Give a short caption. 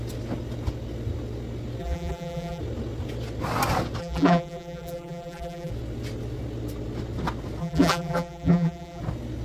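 Laundry being sorted by hand into a plastic bin: clothes handled, with a few sharp knocks and clicks scattered through, over a steady low hum.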